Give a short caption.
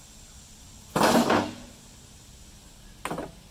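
Irregular knocks and thumps.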